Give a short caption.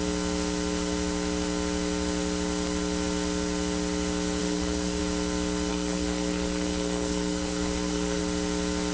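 Steady electrical hum: a low buzz made of several unchanging tones over a faint hiss, with no other sound.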